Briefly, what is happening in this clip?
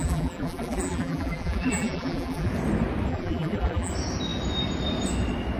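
Small birds chirping now and then, short high calls scattered through, over a steady low background rumble.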